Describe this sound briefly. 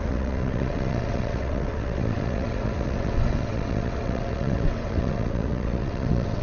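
Motorcycle engine running steadily while being ridden along a winding road.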